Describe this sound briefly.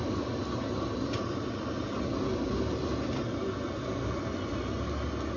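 Steady roar of a gas burner under a frying pan, with voices in the background.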